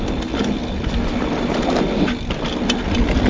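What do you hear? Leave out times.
Mountain bike descending a rough singletrack trail at speed: a steady rumble of tyres and rushing air, broken by frequent clicks and knocks as the bike rattles over roots and rocks, over a faint steady buzz.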